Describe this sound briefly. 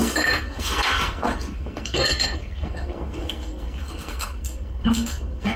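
Chopsticks and spoons clinking and scraping on ceramic plates and bowls during a meal, with chewing.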